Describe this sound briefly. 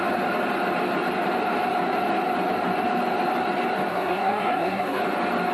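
Motor-driven coffee cherry pulper running steadily, a constant machine hum with one steady tone through it.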